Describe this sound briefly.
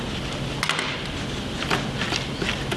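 Foam board airplane parts being handled and pressed together on a workbench: scattered light taps and clicks.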